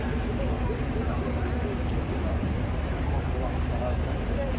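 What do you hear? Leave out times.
Busy city street ambience: a steady low rumble of traffic with buses and cars going by, mixed with the voices of passers-by talking.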